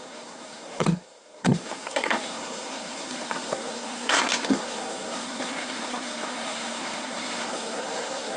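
SOYT pneumatic brad nailer firing twice into pine board, two sharp pops about a second in and half a second apart, followed by a softer knock. A short noisy clatter comes a little past four seconds, over a steady low hum.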